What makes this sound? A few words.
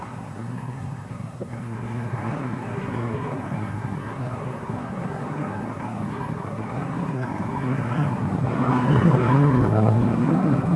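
car engine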